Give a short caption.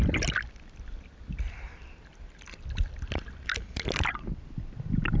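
Water sloshing and gurgling around an action camera moving at and just below the sea surface while snorkeling.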